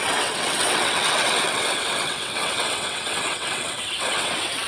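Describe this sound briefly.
Rows of matchsticks catching fire one after another: a steady hissing crackle of match heads flaring, broken by three short pauses.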